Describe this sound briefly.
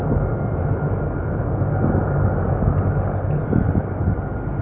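Northrop Grumman E-2D Advanced Hawkeye's twin Allison T56 turboprop engines idling with the propellers turning: a steady low hum over a constant rushing noise.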